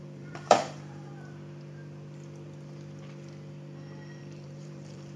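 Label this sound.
knock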